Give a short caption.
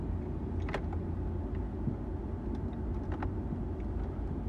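Steady low rumble of the Mahindra Scorpio's engine idling, heard inside the cabin.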